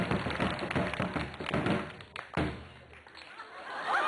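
Tall drums beaten fast with sticks by two drummers, a dense run of strikes that ends on one final hit about two and a half seconds in, followed by quieter crowd noise.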